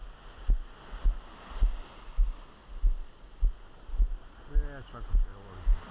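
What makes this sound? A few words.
footsteps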